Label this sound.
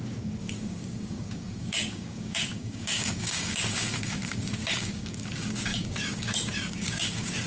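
disc brake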